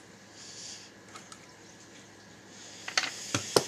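Soft rustling of items being handled on a workbench, then a quick cluster of sharp hard-plastic clicks and knocks about three seconds in as a plastic primer tray is picked up and moved.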